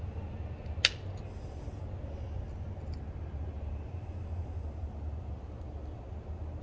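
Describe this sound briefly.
Needle-nose pliers working wire spade connectors onto a start capacitor's terminals.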